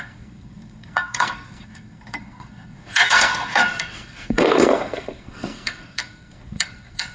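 A metal screwdriver clicking and clinking against the throttle and governor linkage of a Tecumseh 6.5 hp engine as the linkage is adjusted. It gives a string of sharp metallic clicks, several with a brief ring, and the loudest group comes about two and a half to four and a half seconds in.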